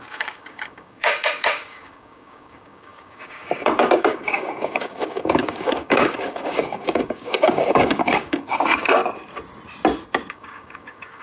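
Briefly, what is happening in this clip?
Small toy pieces being handled and set down. There are a few short clusters of sharp clicks and two longer stretches of rubbing, scraping and clattering.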